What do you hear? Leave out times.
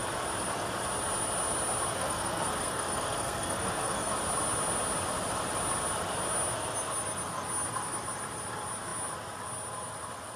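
Dodge Ram 1500 pickup's engine idling steadily, heard up close in the open engine bay.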